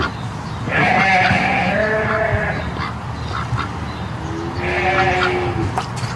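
Two animal calls, the first about a second in lasting about a second and a half, the second about five seconds in and shorter. A sharp click comes near the end.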